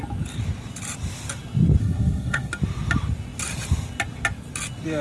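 Steel masonry trowels tapping and scraping on concrete blocks and mortar: scattered sharp clicks, bunched in the second half, over a low rumble.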